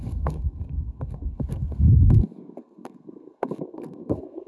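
Plastic toy horse figures tapped and scraped on wet paving stones: irregular light clicks and taps. A low rumble underneath swells loudest just past one and a half seconds in, then stops abruptly.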